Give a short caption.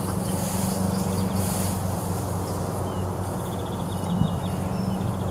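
Small birds chirping and trilling intermittently over a steady low hum.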